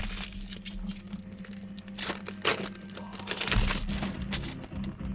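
Optic basketball trading cards being handled and squared into a stack on a card mat: a run of brief rustles and clicks, busiest a little past the middle.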